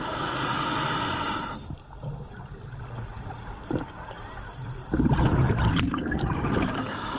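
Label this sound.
scuba regulator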